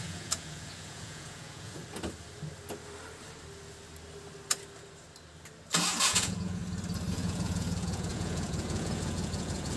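Maruti Omni's 796 cc three-cylinder petrol engine cold-started on the key. A low hum runs for the first six seconds; then a brief crank, and the engine catches at once and runs steadily and much louder. It fires at the first try now that the distributor timing has been reset.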